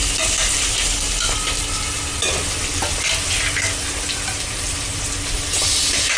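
Oil sizzling in a pot of frying onions, curry leaves and coriander as raw fish pieces are laid in, with a few sharp clicks and a louder burst of sizzle about six seconds in.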